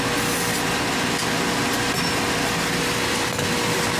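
Steady background noise with a faint, even hum, broken by a few light clicks; the sharpest click comes about three and a half seconds in.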